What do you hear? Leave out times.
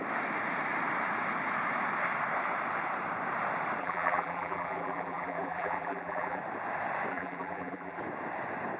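Boeing 737-700's CFM56-7B jet engines in reverse thrust on the landing roll.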